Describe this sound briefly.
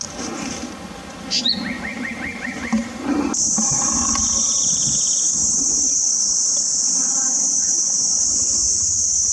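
Grey bushchat singing.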